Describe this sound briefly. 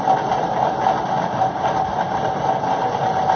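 A steady mechanical hum from a running motor, with one constant mid-pitched tone over an even whir and no change in speed.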